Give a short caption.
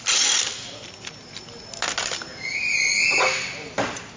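Metal clinking and rattling as a scarifier cutter drum, with its loose cutters, and the mounting bolts are handled and set down, with a few short squeaks between the clinks.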